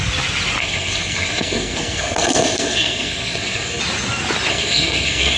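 A cricket bat striking the ball once with a sharp crack about two seconds in, with a couple of fainter knocks before and after.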